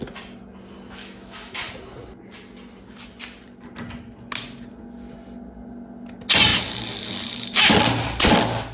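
Hand screwdriver driving a single screw through a CNC Y-rail end plate into the tabletop, setting a pivot point for the rail. Small clicks come first, then about a second of rasping as the screw turns in, then a few sharp knocks near the end.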